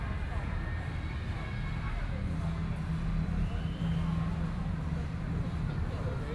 Sitting in the park, Fireworks sound, Footsteps, Traffic Sound
Please turn up the volume a little. Binaural recordings, Sony PCM D100+ Soundman OKM II
Taipei City, Taiwan, 12 April, 21:30